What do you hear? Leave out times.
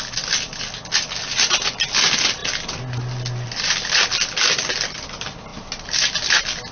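Foil Prizm basketball card packs being ripped open one after another, the wrappers crinkling.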